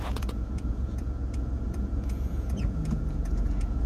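Inside a moving Hyundai car: steady low engine and road rumble, with a light, even ticking about three times a second and a sharp click right at the start.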